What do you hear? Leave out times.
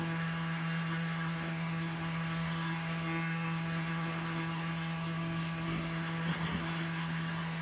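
A steady machine hum with a strong low tone and many evenly spaced higher overtones, unchanging throughout.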